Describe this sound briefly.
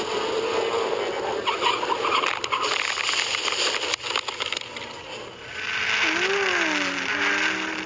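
Onboard go-kart audio.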